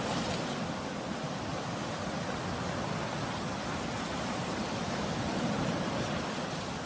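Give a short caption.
Sea surf breaking and washing up the beach.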